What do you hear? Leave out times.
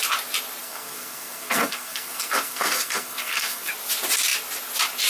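A knife blade spreading and smoothing a wet vegetable paste on baking paper.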